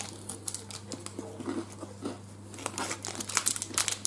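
Wrapper crinkling and crunchy bites and chewing of a KitKat Chunky cookie dough bar, heard as a string of short crackles that gets busier near the end.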